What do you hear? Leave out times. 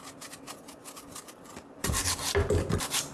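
Kitchen knife cutting raw apple and a hard carrot on a wooden cutting board.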